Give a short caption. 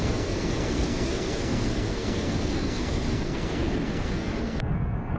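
KTM Duke 200's single-cylinder engine running while riding, under heavy wind rush on the microphone; the engine note drifts up and down a little with the throttle.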